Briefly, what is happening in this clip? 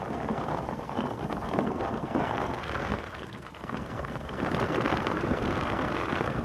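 Wind buffeting the microphone over choppy water, with water splashing, swelling in gusts.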